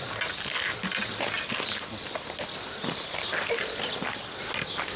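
Scattered footsteps and walking-stick taps of a hiking group on a paved street, with two sharper taps, one midway and one near the end.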